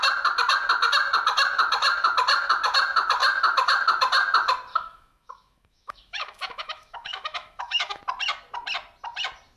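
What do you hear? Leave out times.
Chukar partridge calling.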